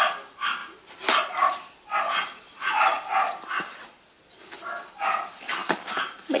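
A small dog barking off-screen: a rapid string of short, high yaps in clusters with brief pauses between them.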